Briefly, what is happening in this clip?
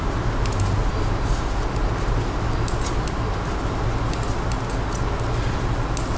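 Metal knitting needles ticking and clicking lightly and irregularly against each other as a row of stitches is purled by hand, over a steady low hum.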